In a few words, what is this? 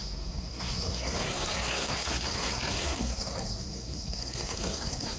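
grass rustling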